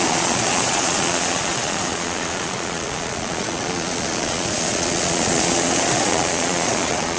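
Sea surf breaking on the shore: a continuous rushing wash that swells and eases slowly, louder at the start, dipping in the middle and rising again.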